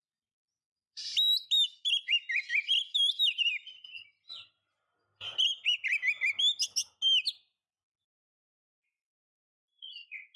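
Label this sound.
magpie-robin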